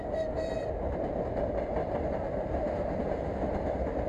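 Off-road vehicle engines running under load during a tow-line recovery on snow, a loud steady rumble. A faint thin whine fades out about a second in.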